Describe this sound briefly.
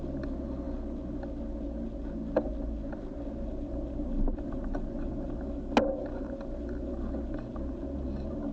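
Muffled low rumble of wind and movement noise on an action camera carried along, with a few faint steady tones and scattered light ticks.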